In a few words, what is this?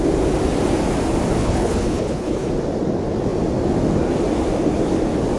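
wind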